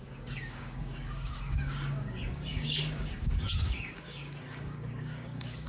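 Indian ringneck parrots making soft, short chirps, with a few dull low thumps around the middle.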